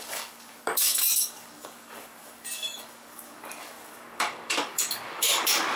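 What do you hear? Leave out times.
Metal hand tools, wrenches and a socket, clinking and clattering against each other and the concrete floor in a string of sharp, irregular knocks while work goes on at a scooter's rear wheel.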